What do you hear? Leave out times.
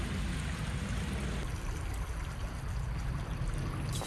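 Small stone-lined stream flowing over rocks: a steady rush of running water.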